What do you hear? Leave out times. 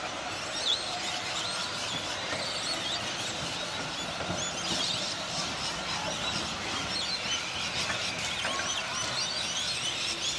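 Dense chattering of many birds, a constant mix of short chirps and whistles, over the low steady rumble of passing trams and street traffic.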